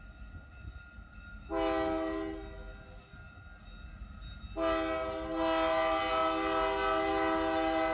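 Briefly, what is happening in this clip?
Freight locomotive air horn sounding a series of blasts for a grade crossing as the train approaches.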